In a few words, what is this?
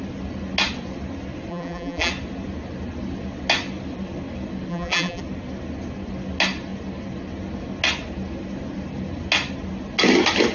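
metronome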